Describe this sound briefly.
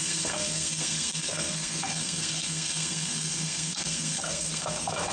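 Chopped garlic sizzling in a little hot oil in a nonstick wok, the early sauté stage, while a silicone spatula stirs it with scattered scrapes and taps against the pan.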